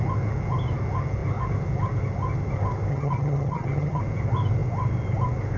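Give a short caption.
Repeated call of a white-breasted waterhen (ruak-ruak).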